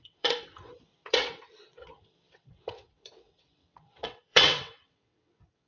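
A spoon stirring chunks of mutton, onion and tomato in an aluminium pressure cooker, clinking and scraping against the pot in irregular knocks. The loudest knock comes about four and a half seconds in, then the stirring stops.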